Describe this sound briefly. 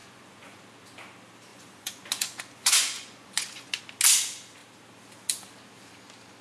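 KJ M4 gas blowback airsoft rifle with its new bolt: a few separate sharp clacks.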